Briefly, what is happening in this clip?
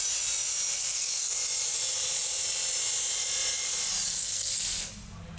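Angle grinder cutting into a metal exhaust pipe, a high whine over harsh grinding noise.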